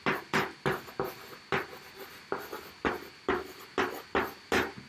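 Chalk writing on a blackboard: a string of short taps and scratches, about three a second, as each letter stroke is made, stopping shortly before the end.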